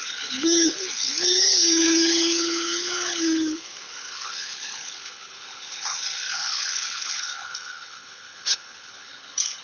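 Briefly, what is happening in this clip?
Battery-powered light-up toy car running along a flexible ridged plastic track, its small motor and wheels making a rattling buzz with scattered clicks that grows louder and quieter as the car moves.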